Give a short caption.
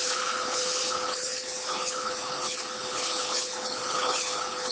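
Vacuum cleaner running steadily, a constant rushing of air with a steady whine, its hose nozzle sucking debris out of an espresso grinder's burr chamber.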